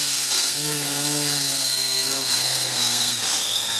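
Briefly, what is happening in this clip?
Pressurised steam jetting from a hose onto a small homemade bladed steam turbine wheel, a loud steady hiss throughout.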